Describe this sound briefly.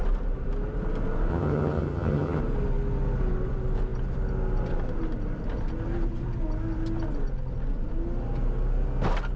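Skid steer's diesel engine running steadily while it pushes snow, its pitch rising and falling as the throttle and load change.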